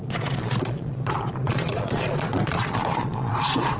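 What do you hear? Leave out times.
Things being handled and set down on a desk, including a hard glasses case: a run of sharp clicks, knocks and scrapes.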